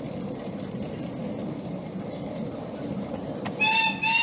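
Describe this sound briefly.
Miniature railway train running, a steady low rumble of the carriages rolling along the track.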